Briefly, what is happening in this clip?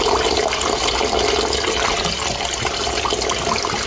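Tap water running and splashing into a nonstick pot of chicken feet as it fills at a kitchen sink, with a faint note that rises a little as the pot fills.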